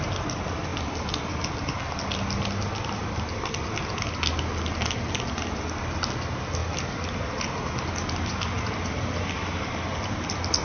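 A cat eating flaked tuna from a plate: quiet, irregular wet clicks of chewing and licking, several a second, over a faint low hum.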